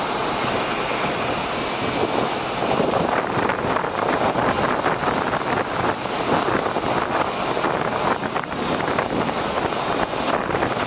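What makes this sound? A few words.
industrial machinery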